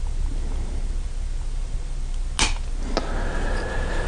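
Flush cutters snapping through a corner mounting tab of a small drone flight-controller circuit board: one sharp snap about two and a half seconds in, then a fainter click.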